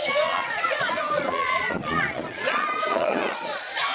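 A crowd of spectators, many of them children, shouting and calling out over one another.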